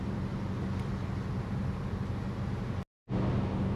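Steady low mechanical hum of background machinery, with no other events. It cuts out for a moment about three seconds in and then resumes.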